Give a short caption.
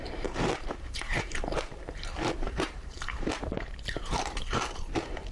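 Close-up crunching and chewing of ice.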